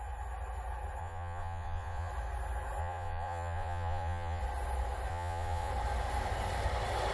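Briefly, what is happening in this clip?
Colas Rail Class 37 diesel locomotives, with English Electric 12CSVT engines, passing with a test train.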